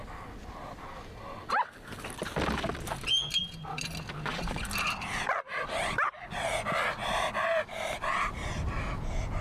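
A German Shepherd whining and yelping while held back by its harness, with sharp barks about one and a half seconds in and again around five and a half to six and a half seconds in.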